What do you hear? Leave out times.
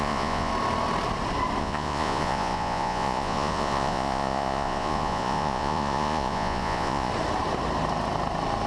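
Onboard sound of a 6.5 PS rental go-kart engine running flat out in a race, its pitch rising and falling as the kart brakes and accelerates through the corners.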